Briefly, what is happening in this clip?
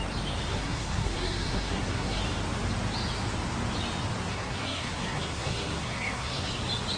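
Outdoor birdsong: many short, high chirps and calls from birds in the trees, scattered all through, over a steady background hum of environmental noise.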